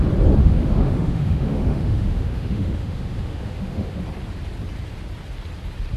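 Thunder rumbling over steady rain, loudest at the start and slowly dying away.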